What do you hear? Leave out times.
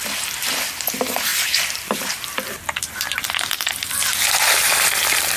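Curry leaves, dried red chillies and seeds frying in hot oil for a tempering, a steady sizzle with many sharp crackles and pops as a wooden spatula stirs them.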